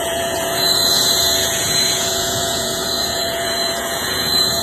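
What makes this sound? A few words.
vacuum cleaner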